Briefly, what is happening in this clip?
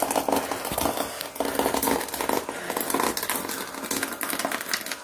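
Thick sago and jaggery payasam pouring from a steel pot into a bowl: soft, irregular wet plops and crackles.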